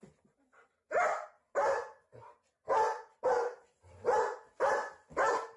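German Shepherd barking repeatedly, about nine loud barks at roughly two a second, beginning about a second in.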